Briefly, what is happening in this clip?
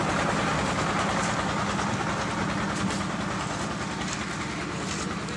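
Single-cylinder diesel engine driving a concrete mixer, running steadily and loudly, fading slightly as it goes.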